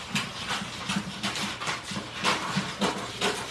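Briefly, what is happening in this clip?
Scissors cutting through brown craft paper in a long strip.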